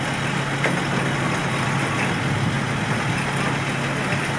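Heavy truck diesel engine running steadily with a low, even drone.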